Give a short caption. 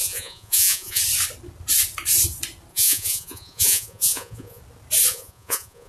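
Felt-tip marker drawing short lines on paper.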